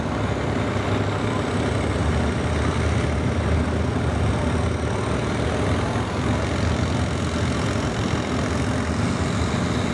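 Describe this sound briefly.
International farm pulling tractor's engine running hard under load as it pulls a weight-transfer sled down the track.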